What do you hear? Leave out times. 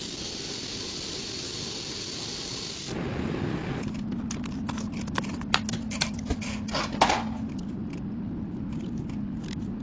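Workshop sounds.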